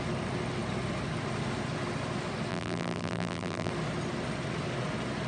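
Engine of a concrete mixer with lift running steadily at an unchanging speed.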